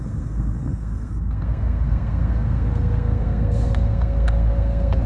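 Steady low outdoor rumble with no clear source. A faint steady hum joins it about halfway through, and light ticks begin near the end.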